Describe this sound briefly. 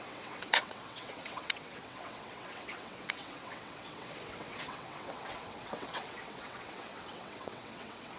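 Crickets trilling in a steady high-pitched chorus, with a few sharp clicks standing out above it.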